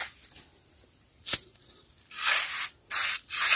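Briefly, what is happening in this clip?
A chicken clucking now and then in short single calls.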